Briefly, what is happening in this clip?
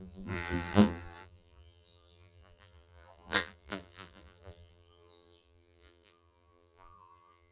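Hands working at cable terminals: a run of knocks and clicks.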